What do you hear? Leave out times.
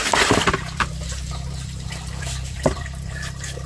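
Water trickling and splashing with scattered small knocks, and a hen clucking now and then.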